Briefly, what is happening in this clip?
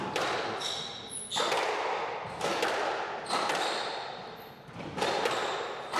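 A long squash rally.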